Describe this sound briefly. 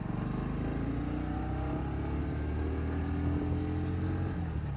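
Bajaj Pulsar NS125's single-cylinder engine at full throttle on a top-speed run, its pitch climbing as the bike accelerates up through the gears.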